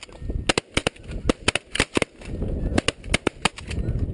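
A rapid volley of shotgun fire from several hunters, well over a dozen sharp shots close together, with snow geese honking and wind rumbling on the microphone.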